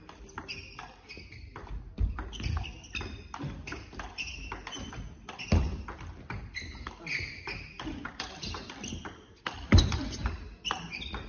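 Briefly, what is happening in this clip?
Table tennis rally: the celluloid-type ball clicks back and forth off the bats and the table in quick succession, with a few heavier thumps and short squeaks among the clicks.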